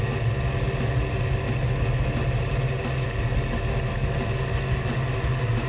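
Twin piston engines of a Beechcraft Baron running with a steady drone mixed with rushing air, picked up from under the fuselage as the plane rolls along the runway.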